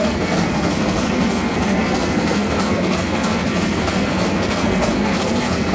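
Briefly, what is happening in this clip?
Steam locomotive A10 No. 6, built by Neilson and Company in 1865, running along the line under steam, heard close up from its tender: a loud, steady din of engine and running train.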